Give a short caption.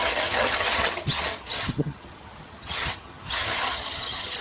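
A small sumo robot's electric gear motors whining as it drives and pushes snow across paving tiles, cutting out briefly several times.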